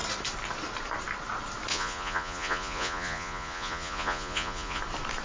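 Shiba Inu dog eating meat: scattered small clicks and smacks of chewing, over a faint steady hum.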